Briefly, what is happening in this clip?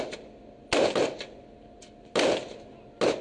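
Rifle fire: about fifteen single shots at irregular intervals, sometimes two in quick succession, each shot sharp and trailing off quickly, over a faint steady hum.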